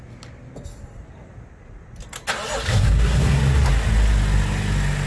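A BMW 435i's turbocharged straight-six being started about two seconds in: a brief crank, then it catches with a short flare of revs and settles into a steady idle. This is the start of a 15-minute idle, with an engine oil treatment freshly added.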